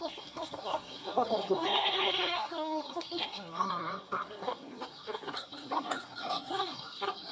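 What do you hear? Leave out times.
A flock of chickens clucking and calling, many short calls overlapping one another.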